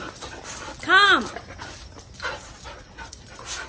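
Excited Goldendoodles whining: a short falling whine right at the start, then a louder, higher whine that rises and falls about a second in, with only faint sounds after.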